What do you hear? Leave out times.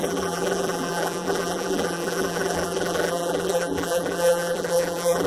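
Small engine of a mini quad ATV idling steadily while its carburetor is being adjusted.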